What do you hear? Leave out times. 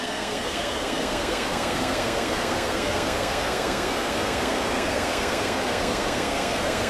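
X-47B's Pratt & Whitney F100 turbofan engine spooling up during a ground run.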